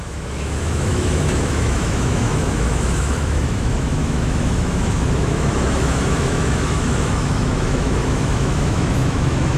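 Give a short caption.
Dense city motor traffic heard from a moving scooter: a steady low rumble of engines and road noise, with three short car-horn toots.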